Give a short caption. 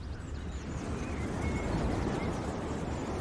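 Outdoor nature ambience.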